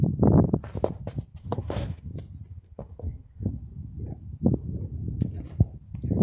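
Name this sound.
footsteps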